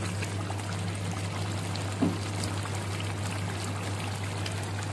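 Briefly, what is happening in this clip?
Thick yogurt-based chicken curry bubbling and spluttering in a pan as it simmers, with oil risen to the surface in the final stage of cooking. A steady low hum runs underneath, and there are a few faint knocks.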